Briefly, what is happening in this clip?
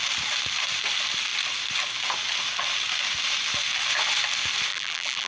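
Sliced onions frying in hot oil in a non-stick pot: a steady sizzle with scattered pops and clicks, stirred now and then with a spatula.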